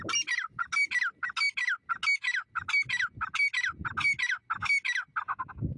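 Grey francolin (teetar) calling: a loud, rapid series of high-pitched repeated phrases, about nine of them at an even pace, that stops just before the end.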